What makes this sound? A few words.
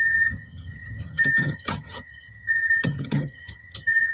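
bamboo carving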